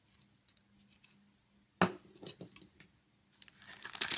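A single sharp knock about halfway through, as the plastic wall charger is set down on the table, with a few small clicks after it. Near the end, plastic bag wrapping starts crinkling as packed parts are lifted from the box.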